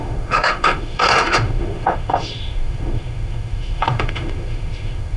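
Small metal cookie cutters clinking and tapping as they are handled and pressed through thick dough onto a wooden board: a cluster of short clicks about half a second in, a few more around three and a half seconds in, and one near the end.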